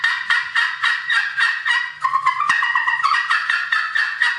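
Wood-pot, glass-surface friction turkey call (pot call) run hard with a striker: a loud, fast string of sharp hen cuts and yelps, about five notes a second. This is cutting, used to cut through wind and strike a distant gobbler.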